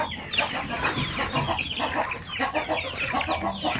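A flock of chickens clucking, many short calls overlapping throughout.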